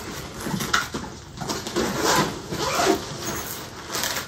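Nylon backpack fabric rustling and rubbing as it is handled and opened, in a run of short scratchy rustles.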